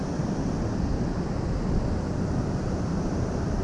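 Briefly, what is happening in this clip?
Steady rush of a small waterfall spilling into a pool.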